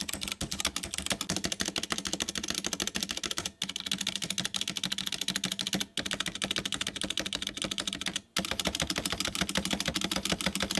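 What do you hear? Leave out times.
Typing on a Ducky One 2 Mini Year of the Rat hot-swap 60% mechanical keyboard with Cherry MX Brown switches, a bare stainless steel plate and a plastic case: a fast, continuous run of key clacks with a few brief pauses. It sounds okay rather than great, with some resonance that the reviewer puts down to the spacebar stabilizers and the undampened plastic case.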